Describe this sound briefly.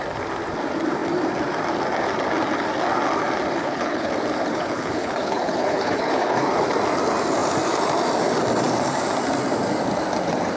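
Large-scale model trains (a model Class 37 diesel hauling coaches and container wagons) running on outdoor model railway track. The wheels rumble and clatter over the rails, swelling and fading as the trains pass.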